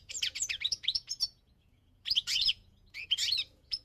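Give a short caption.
European goldfinch singing: long runs of fast twittering notes, broken by short pauses.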